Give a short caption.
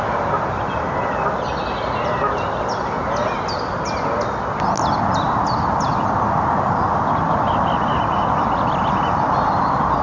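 Small birds chirping and singing in many short phrases over a steady rushing background.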